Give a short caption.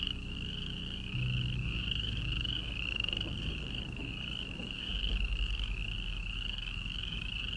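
Background ambience.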